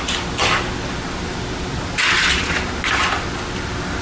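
Metal spoon scraping and clicking against a ceramic bowl while scooping buttery graham cracker crumbs: a few short scrapes and clicks, one slightly longer scrape about two seconds in.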